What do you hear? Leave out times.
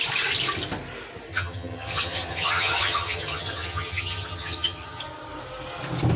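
Hand swishing and squeezing pieces of raw tripe in water in a stainless steel bowl, with small splashes and drips.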